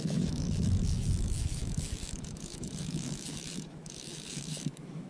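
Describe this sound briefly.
Fly reel's click-and-pawl drag ratcheting in a fast, steady buzz while a hooked fish is played on the fly rod.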